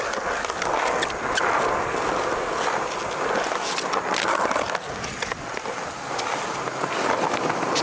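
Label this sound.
skateboard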